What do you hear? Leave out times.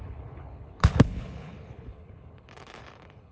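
Aerial fireworks shells bursting one after another.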